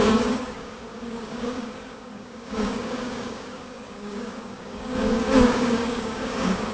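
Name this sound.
honey bee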